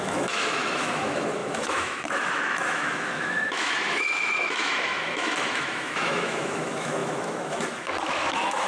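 Skateboard wheels rolling on a hard sports hall floor, with several sharp clacks of the board striking the floor as tricks are popped and landed. Voices chatter underneath.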